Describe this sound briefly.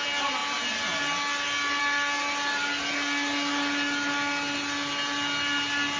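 A steady mechanical whir from a running motor, holding several unchanging tones over a noisy hiss.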